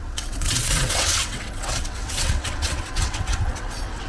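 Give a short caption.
Kitchen utensils and dishes being handled: scattered light knocks, clinks and short scrapes.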